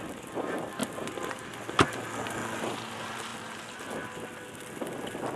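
Crunching and rattling from moving over a gravelly dirt track, in uneven surges, with a sharp knock about one and a half seconds in.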